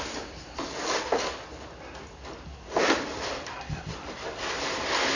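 Light, intermittent rustling and scraping as things are handled on the layout benchwork, in several short bursts.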